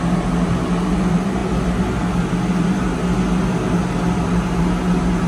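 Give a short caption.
Steady hum of ship's engine-room machinery.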